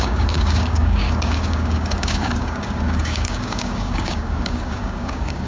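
1993–94 Upper Deck basketball cards being fanned and flipped through by hand: irregular light clicks and snaps of card stock sliding past and off each other, several a second.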